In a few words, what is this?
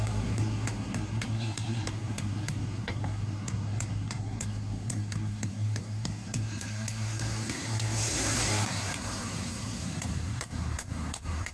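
hammer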